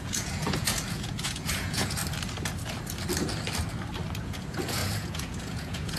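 A front-wheeled walker pushed along a hard floor in slow steps: irregular light clicks and knocks from its legs and wheels, over a low steady hum.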